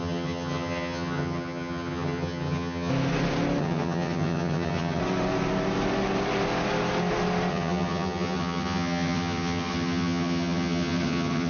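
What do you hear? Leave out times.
Alfa Romeo 1750 GTV's twin-cam four-cylinder engine at racing revs, heard from inside the cockpit.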